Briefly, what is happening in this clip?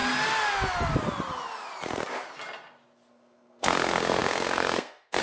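Cordless drill motor whining and spinning down in falling pitch after drilling out a spot weld in the door's sheet steel.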